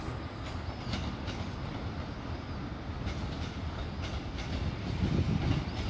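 Diesel multiple unit approaching slowly over the station pointwork: a low rumble of engine and wheels that grows louder over the last couple of seconds, with wheels knocking over the rail joints and points.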